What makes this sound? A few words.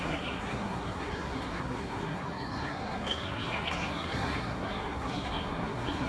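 bird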